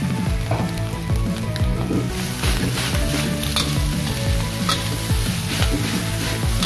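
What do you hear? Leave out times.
Fried rice sizzling in a steel wok as it is stirred and tossed with a spatula.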